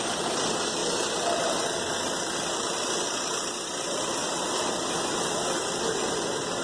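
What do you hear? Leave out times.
Steady, loud machinery noise of a slaughterhouse processing line, an even, unbroken running sound.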